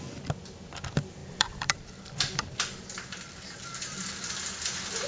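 Scattered, irregular light clicks and knocks from a child's bicycle being handled and steadied, two of them sharper a little under two seconds in, with a hiss building near the end.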